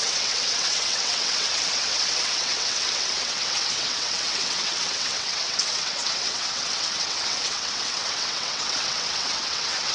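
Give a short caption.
Heavy rain pouring down steadily onto flooded ground.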